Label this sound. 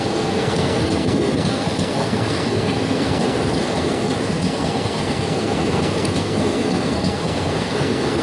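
train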